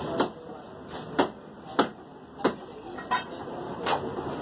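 Meat cleaver chopping mutton on a wooden log chopping block: seven sharp chops at an uneven pace, roughly one every two-thirds of a second.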